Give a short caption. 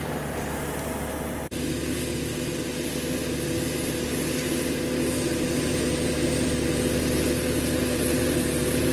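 Massey Ferguson tractor's engine working steadily under load, pulling front- and rear-mounted ploughs through the soil, with a thin high whine above the engine note. It grows louder as the tractor comes closer.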